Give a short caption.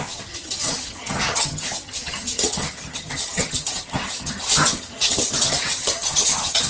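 Pug puppies play-fighting over a plush toy, with small whimpers and yips among short scuffling clicks of paws and claws on a laminate floor.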